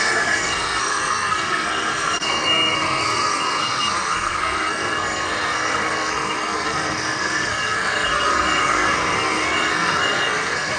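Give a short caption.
Small cordless leaf blower running steadily: a constant high whine over rushing air as it blows water and dust off window sills and frames.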